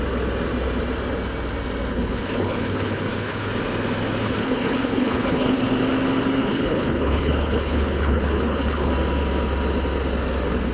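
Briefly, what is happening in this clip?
Adventure motorcycle cruising on an open road.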